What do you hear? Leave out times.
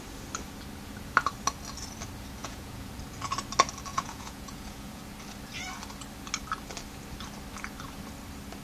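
Domestic cat giving a couple of faint, short meows.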